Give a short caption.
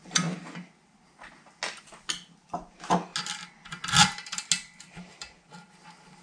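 Hands starting small mounting bolts on a magneto stator coil and handling small parts: scattered light clicks and taps.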